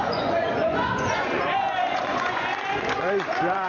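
A basketball bouncing repeatedly on a hardwood gym floor during play, with voices calling out over it.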